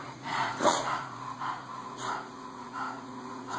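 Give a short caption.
Two English bulldogs play-fighting, growling and making dog noises in irregular bursts.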